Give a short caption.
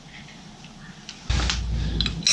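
Scattered metal clicks, clinks and ticks of tools and bicycle parts being handled as a folding bike's fork, stem and handlebar are fitted.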